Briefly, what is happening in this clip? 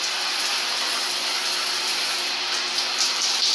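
Shower running: a steady hiss of water spray, with uneven splashing as the water hits a person standing under it.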